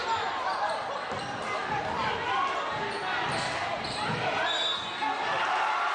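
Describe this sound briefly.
Gym crowd talking and shouting during a basketball game, with a basketball bouncing on the hardwood floor and short sharp knocks, echoing in the large hall.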